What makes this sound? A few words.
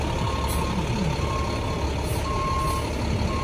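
backup alarm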